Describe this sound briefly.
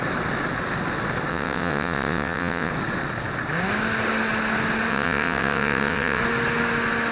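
Dynam Hawk Sky RC plane's electric motor and propeller under throttle.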